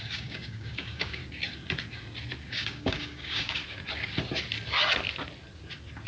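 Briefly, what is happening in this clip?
A sheet of white paper being folded and creased by hand into a paper plane: irregular rustling and crinkling with sharp crackles.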